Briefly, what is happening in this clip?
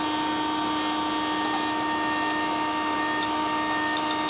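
Electric motor of a laboratory overhead mixer running at a steady speed with a constant whine, stirring a thick white serum in a glass beaker.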